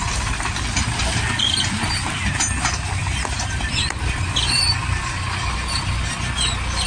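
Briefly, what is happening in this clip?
Sonalika DI 740 tractor's diesel engine running steadily with a low rumble while it works the hydraulic tipper, raising a trailer full of soil and tipping the load out.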